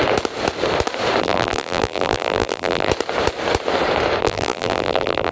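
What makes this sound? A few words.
fireworks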